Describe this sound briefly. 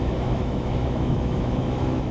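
Honda CRF100F dirt bike's single-cylinder four-stroke engine running on the move, its pitch rising and falling as the rider accelerates and shifts through the gears. Wind rushes over the microphone throughout.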